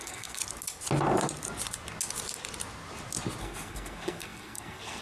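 Adhesive tape being pulled from the roll and torn, with sharp clicks and paper-handling noises as pieces are pressed down at the corners of a sheet on a table; the loudest is a short rasp about a second in.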